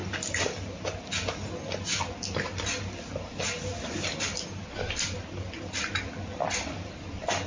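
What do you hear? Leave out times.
A person drinking water from a glass.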